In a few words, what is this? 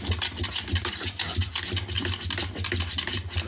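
dog scratching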